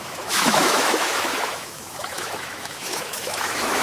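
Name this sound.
waves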